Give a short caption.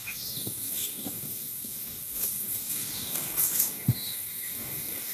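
Nylon tent fabric and poles rustling, flapping and clicking as a dome tent is pitched, with birds chirping.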